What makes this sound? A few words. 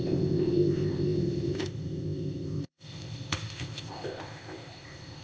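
hum and tools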